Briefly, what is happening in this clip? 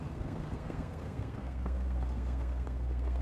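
Boat engines running on the water with a steady low hum under the wash of water.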